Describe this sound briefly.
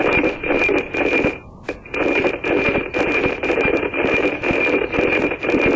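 NOAA-18 weather satellite's APT image signal received by radio on 137.9125 MHz: a steady high tone with a rough, buzzy undertone and a regular ticking beat.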